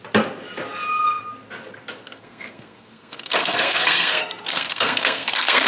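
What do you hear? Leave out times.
Parchment paper crinkling and rustling loudly, with clicks and scrapes, as a tray of melted milk-jug lids is drawn out of a toaster oven and handled in knit oven mitts.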